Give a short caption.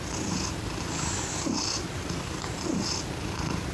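Mother cat purring faintly while her newborn kitten nurses.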